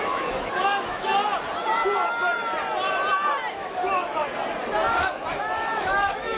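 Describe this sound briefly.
Crowd of spectrators talking and calling out at once, many overlapping voices with no single voice standing out.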